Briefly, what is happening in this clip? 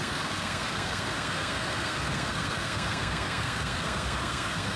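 Steady low rumble with a hiss of distant road traffic.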